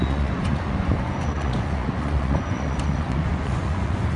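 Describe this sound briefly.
Steady low rumble of outdoor background noise, with a few faint light ticks scattered through it.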